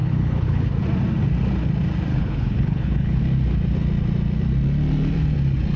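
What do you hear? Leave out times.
Triumph 400 single-cylinder motorcycle engine running under way, its pitch rising and falling as the rider works the throttle and gears.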